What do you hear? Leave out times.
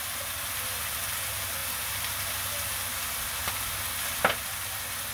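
Smoked duck and vegetables sizzling in a hot coated wok while a silicone spatula stirs and turns them, with a few sharp knocks against the pan.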